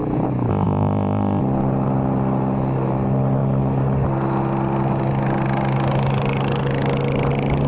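Motorcycle engine running steadily at road speed while riding; its pitch drops about half a second in, then holds steady.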